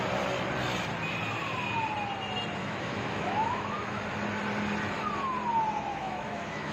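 A faint siren wailing: its pitch falls slowly, then rises and falls again, over a steady background hiss.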